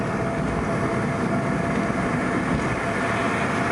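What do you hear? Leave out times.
Inside the cabin of an MD-88 airliner on its takeoff roll: the rear-mounted Pratt & Whitney JT8D turbofans at takeoff power and the runway rumble make a steady loud rush, with a thin steady tone over it.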